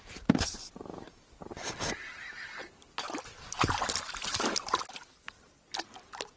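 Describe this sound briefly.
Clothing rustling and scraping against the camera microphone in irregular bursts with a few sharp clicks, along with some water sloshing against the inflatable boat.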